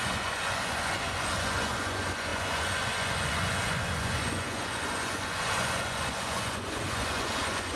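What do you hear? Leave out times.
Claas Lexion 770 TT combine harvester running under load while threshing rapeseed.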